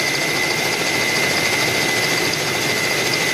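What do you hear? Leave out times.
Steady engine roar of a turbine aircraft heard from on board, with a constant high whine over it.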